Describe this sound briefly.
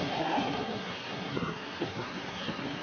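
Wind and lapping water along a harbour wall.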